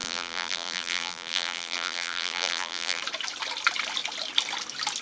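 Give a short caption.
Water trickling and splashing in a garden fish pond: a steady run of fine splashes and drips.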